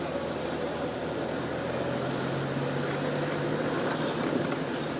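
Car running at low speed, heard from inside the cabin: a steady engine hum with road noise.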